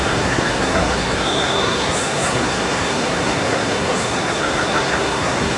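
Rainforest ambience: a steady background hiss, with faint bird calls on top. There are two short runs of quick notes, about a second in and again near the end, and a thin high whistle held briefly a few times.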